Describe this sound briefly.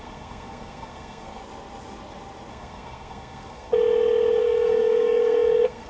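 Telephone ringback tone heard over the phone line.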